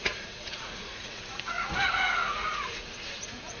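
A rooster crowing faintly, one call of a bit over a second starting near the middle, with a few faint clicks before it.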